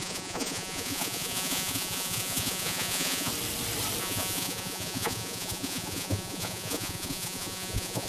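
Chicken and steak sizzling on a hot barbecue grill, a steady hiss that swells a little for a few seconds. A few light clicks of metal tongs against the grate come as pieces are turned.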